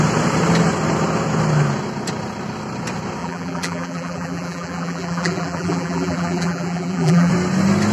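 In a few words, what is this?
backhoe engine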